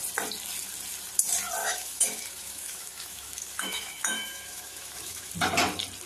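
Sliced onions sizzling in hot oil in a steel kadai, stirred with a metal spatula that scrapes against the pan every second or so.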